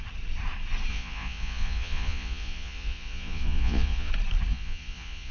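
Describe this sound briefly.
Ibis Ripley mountain bike descending a dusty dirt flow trail at speed. Wind buffets the microphone in a heavy rumble, tyres roll over packed dirt, and there is a steady high buzz. Sharp knocks of the bike over bumps come now and then.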